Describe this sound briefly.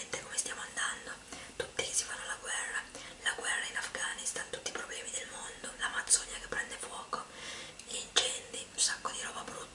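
A woman whispering in Italian, close to the microphone in ASMR style, talking steadily with crisp hissing s-sounds.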